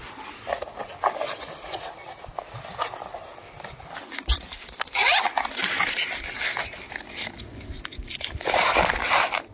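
Unpacking handling noise: cardboard and a foam insert rubbing and scraping under the hand, with a sharp knock about halfway through and louder scraping bursts shortly after and near the end as a coiled rubber power cable is pulled out.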